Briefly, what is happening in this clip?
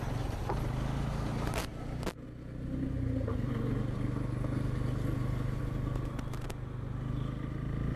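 Bajaj Pulsar N160 motorcycle running under way, with steady engine and road noise.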